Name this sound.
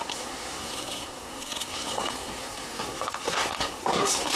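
handling noise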